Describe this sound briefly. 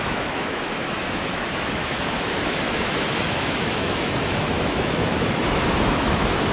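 Ocean surf breaking on a sandy beach: a steady wash of waves that swells and eases, with wind buffeting the microphone.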